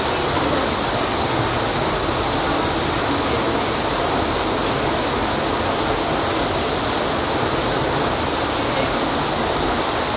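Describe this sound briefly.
Steady, even rushing noise, unbroken and unchanging, with no distinct knocks, calls or other events standing out.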